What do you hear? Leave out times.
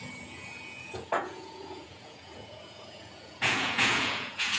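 Steel drill bit body knocking against the steel press fixture as it is handled: two sharp metallic knocks with a short ring.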